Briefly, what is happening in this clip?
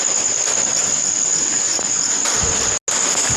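A steady, high-pitched insect trill, with faint footsteps on a concrete floor.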